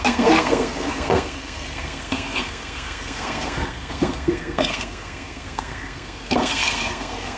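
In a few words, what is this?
stirring pot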